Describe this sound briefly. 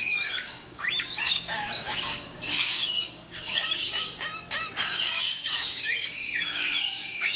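Cockatiels and other small parrots calling: a steady run of overlapping high chirps and squawks.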